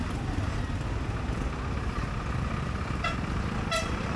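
Road traffic noise with two short vehicle horn beeps, about three and four seconds in.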